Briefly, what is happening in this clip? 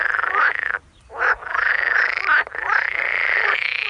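Edible frogs (Pelophylax esculentus) croaking in a pond.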